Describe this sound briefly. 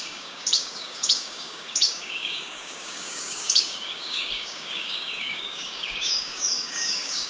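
Songbirds singing, a mix of short high chirps and quick trilled phrases repeating throughout, over a faint steady hiss of the outdoors.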